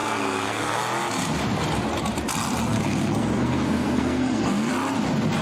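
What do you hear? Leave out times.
Rock bouncer buggy's engine revving hard as it climbs a rocky hill, the throttle blipped up and down over and over.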